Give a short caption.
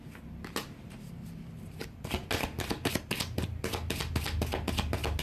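Romance Angels oracle card deck being shuffled by hand: rapid flicking of card edges in long runs broken by short pauses.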